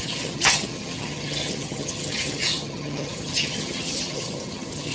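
Hands kneading and squeezing a raw mince and egg meatloaf mixture in a bowl: faint wet squelching every second or so.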